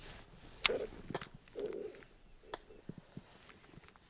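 A cast with a baitcasting rod and reel from a kayak: a brief swish, then sharp clicks from the reel, the loudest about a second in, with a few softer clicks and light knocks of rod handling after it.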